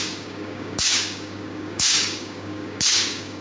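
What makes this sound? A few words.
laser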